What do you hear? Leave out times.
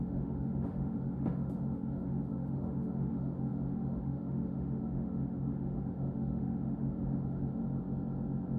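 Steady machine hum made of several fixed tones, unchanging throughout.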